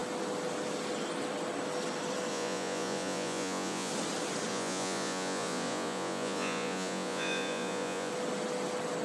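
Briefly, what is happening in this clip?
ABA film blowing machine running.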